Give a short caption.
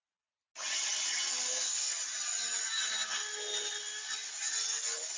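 An angle grinder converted into an electric saw cutting wood.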